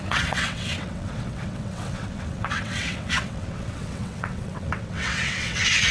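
Chalk scratching on a chalkboard as a line drawing is sketched: faint strokes, several short ones and a longer one about five and a half seconds in, over a low steady hum.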